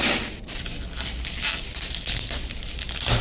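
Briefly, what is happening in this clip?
Plastic bubble wrap around a parcel being handled and pulled open: irregular crinkling and rustling, with several sharp cracks.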